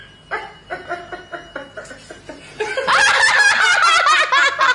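A woman laughing, first in short rhythmic chuckles, then breaking into loud, high-pitched cackling laughter about three seconds in.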